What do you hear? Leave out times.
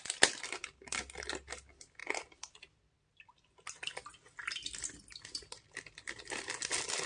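Thin plastic zip-lock bags crinkling and rustling as they are handled and squeezed. The sound comes in irregular bursts.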